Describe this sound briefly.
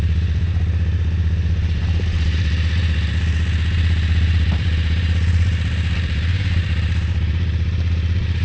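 BMW F850GS motorcycle's parallel-twin engine running steadily at low revs while the bike is ridden slowly.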